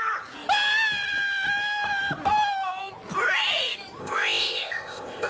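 A man screaming from brain freeze after chugging an icy cherry slushy: two long, held, high-pitched wails, the second higher, then shorter falling cries.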